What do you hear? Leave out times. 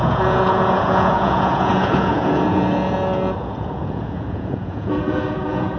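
Several vehicle horns honking in long overlapping blasts over the low rumble of idling trucks.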